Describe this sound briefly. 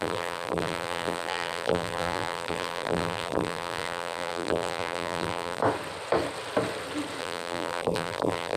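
Wooden spatula stirring julienned jicama in a wok.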